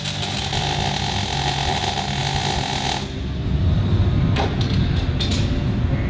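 MIG welder arc crackling as a steel doubler plate is plug welded to the car's underbody: one steady run of about three seconds that then stops, followed by a click and a few shorter bursts.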